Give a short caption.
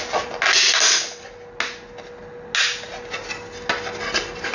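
Hard 3D-printed PLA plastic parts clacking, clicking and scraping together as turntable ring segments are handled and pressed into their dovetail joints. The sounds come as irregular knocks with several louder rattling bursts, over a faint steady hum.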